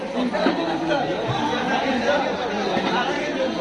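Background chatter of several people talking at once, overlapping and unintelligible, at a steady level.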